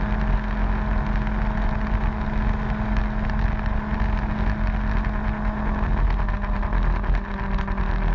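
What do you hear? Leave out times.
Racing kart engine running hard, heard on board.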